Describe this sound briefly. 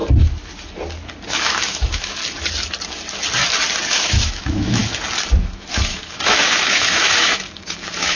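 Clear plastic film wrap being torn and peeled off a cardboard tablet box and crumpled in the hands, in repeated bursts of crinkling. A few low knocks come from the box being handled.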